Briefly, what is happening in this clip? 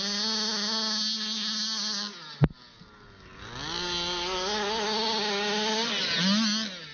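Small two-stroke gas engine of a 1/5-scale HPI Baja 5B RC buggy, revving hard and dropping back over and over as the throttle is worked.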